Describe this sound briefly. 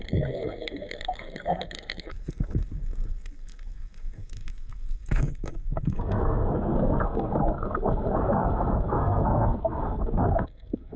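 Muffled underwater water noise around a camera carried by a swimming spearfisher.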